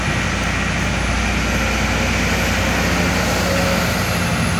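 Heavy diesel engines of a Sumitomo SH210 hydraulic excavator and a dump truck running steadily at a constant pitch.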